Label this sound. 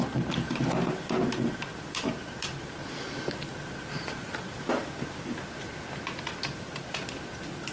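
CD player casing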